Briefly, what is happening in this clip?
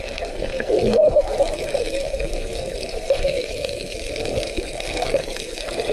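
Water sloshing and bubbling around an action camera held underwater near the surface, in irregular swells.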